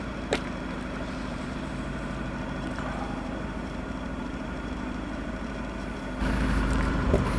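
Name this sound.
hum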